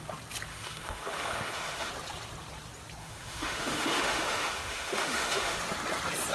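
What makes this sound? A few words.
water splashing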